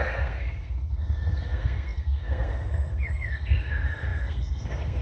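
Outdoor ambience: a steady low rumble of wind with a few faint, short bird chirps, the clearest a quick pair a little past halfway.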